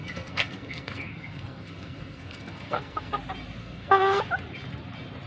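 Chicken clucking: one loud short cluck about three and a half seconds in, with a softer one right after it. A few short taps come before it.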